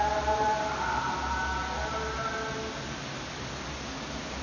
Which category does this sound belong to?
Soundscapes > Urban